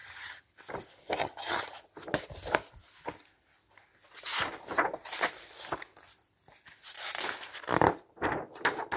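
Magazine pages being turned and the magazines handled, heard as irregular papery rustles and swishes in bursts. The loudest comes about seven and a half seconds in.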